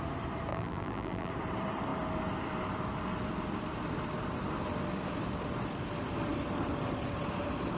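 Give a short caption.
Street traffic: vehicle engines idling and passing in a steady rumble.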